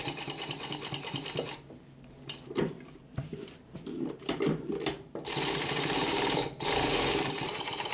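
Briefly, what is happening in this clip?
Brother GS2700 home sewing machine stitching in several runs, its needle going fast and evenly, stopping briefly a few times between runs.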